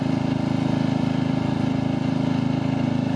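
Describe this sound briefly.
Ride-on lawn tractor engine running steadily under way, heard up close from the driver's seat as the tractor is driven across grass.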